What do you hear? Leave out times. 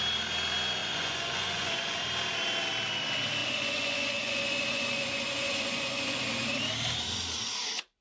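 Cordless drill boring a Forstner bit into wood.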